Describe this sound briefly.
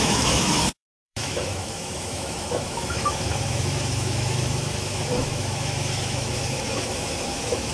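Steady sizzling of food frying on a flat-top griddle, with a few light clinks of utensils.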